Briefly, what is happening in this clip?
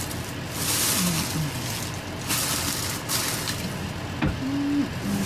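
Pot of soup on a gas stove coming to the boil: irregular surges of bubbling hiss.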